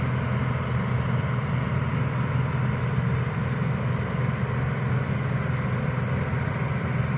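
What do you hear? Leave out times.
Claas Dominator 58 combine harvester running steadily as it harvests: a constant diesel engine drone with a strong steady low hum.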